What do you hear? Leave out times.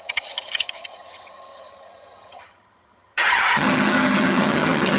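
A few clicks.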